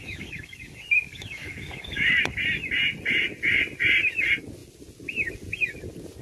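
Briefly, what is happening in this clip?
Ducks calling: runs of quick, repeated quacking calls, broken by short gaps.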